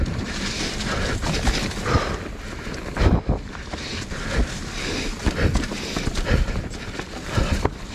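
Commencal Meta HT hardtail mountain bike rolling over rock, its tyres and frame giving a run of uneven knocks and clatters, the loudest about two and a half seconds in, over steady wind noise on the microphone.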